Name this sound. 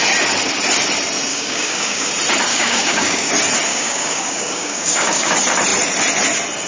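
packaging machine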